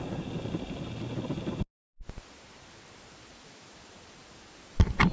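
Steady low hiss of background noise on the microphone, broken by an abrupt cut to silence about one and a half seconds in. A loud low bump follows and fades away over about a second, then fainter hiss, with a sharp click near the end.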